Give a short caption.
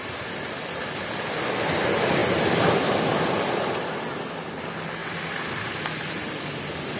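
Sea waves breaking on a pebble beach and rocks.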